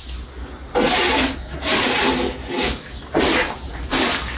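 Broom on a long pole brushing and scraping across wooden ceiling boards in five short strokes, the first about a second in.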